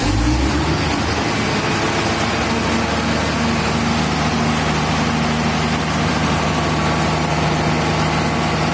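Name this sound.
diesel generator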